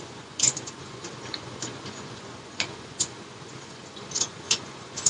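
A person eating noodles: a short slurp as the noodles go into the mouth, then quiet chewing with a few faint, irregular mouth clicks.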